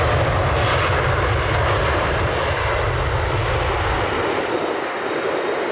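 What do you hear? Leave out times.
Airbus A330-800's Rolls-Royce Trent 7000 turbofans at takeoff thrust during the takeoff roll: a loud, steady jet roar with a deep rumble underneath.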